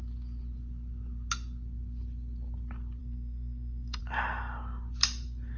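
A few sharp metallic clicks from handling a Shirogorov Quantum Gen 2 folding knife, spread out over a few seconds with the loudest near the end, over a steady low hum.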